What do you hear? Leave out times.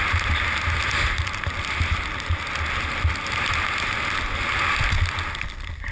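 Skis hissing through deep powder snow, with rushing wind and frequent low bumps on the camera's microphone.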